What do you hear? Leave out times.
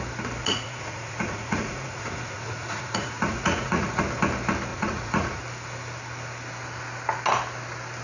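Metal spoon scraping and tapping against a stainless steel frying pan as flaked tuna and onions are stirred and pressed, over a light sizzle of frying.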